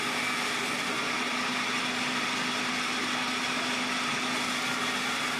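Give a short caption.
Large belt-driven sawmill band saw running steadily while sawing through a thick mahogany slab: a constant hum with an even hiss of the blade in the wood, unchanging throughout.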